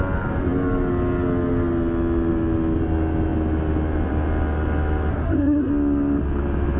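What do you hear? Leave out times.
Honda CBR250RR's parallel-twin engine running at highway speed under a riding load, its pitch shifting as the throttle changes and the bike slows.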